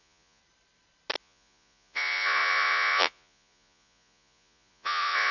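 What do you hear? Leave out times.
APRS packet radio data bursts received through a software-defined radio.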